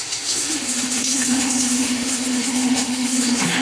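Bathroom sink tap running in a steady stream, with a steady hum under it and short splashes as water is scooped up onto a face.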